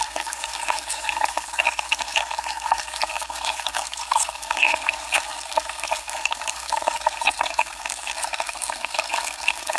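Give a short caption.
A block of ice melting while submerged in water, heard through contact microphones frozen inside it: dense, irregular clicks and pops over a steady hiss.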